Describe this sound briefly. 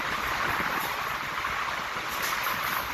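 A passenger train running through a railway tunnel, heard from an open coach doorway: a steady, loud rumble of wheels on rails and rushing air, closed in by the tunnel walls.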